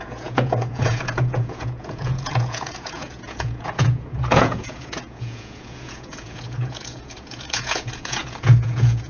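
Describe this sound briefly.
Hands opening a cardboard box of trading cards and handling the foil card packs inside: a steady run of taps, clicks and crinkles.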